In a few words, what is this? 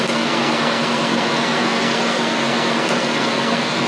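fan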